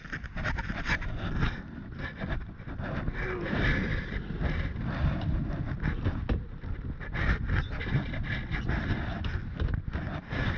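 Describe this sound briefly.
Kayak paddle strokes splashing and dripping in shallow river water, with irregular knocks and sloshes against the plastic hull. Wind rumbles on the microphone underneath.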